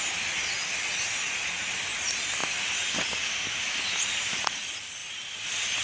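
A large flock of European starlings chattering overhead, a dense continuous wash of high squeaks and whistles. It thins briefly about five seconds in, just after a sharp click, then swells again.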